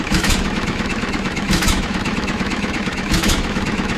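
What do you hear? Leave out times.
United 2.5 hp hit-and-miss engine running.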